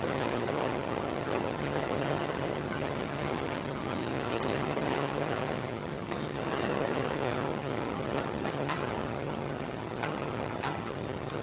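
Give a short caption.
Multilevel autorack freight cars rolling past close by: a steady rumble of steel wheels on the rails, with irregular clicks as the wheels cross rail joints.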